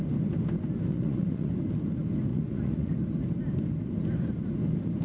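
Steady, loud low rumble of jet engine and airflow heard inside the cabin of a Boeing 737-700 climbing out just after takeoff, its CFM56-7B engines at climb thrust.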